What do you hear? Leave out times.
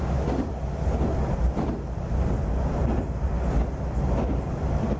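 Interior of an AN8800-series diesel railcar running at speed: a steady low rumble of engine and wheels, with rhythmic clicks of the wheels over rail joints.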